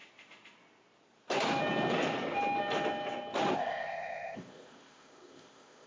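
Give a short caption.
Inverter and traction motors of an equipment-updated E231-series EMU, heard from the car floor, whining down through several falling tones as the train brakes to a stop; the whine dies away and a few knocks come as it halts.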